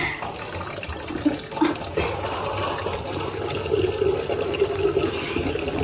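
Steady running water, like a tap running into a sink, with a steady mid-pitched tone joining it about halfway through.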